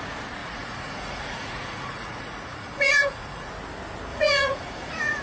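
Steady road and wind noise of a moving car, with a cat on its roof meowing loudly twice, about three and four and a half seconds in, and a fainter meow shortly after.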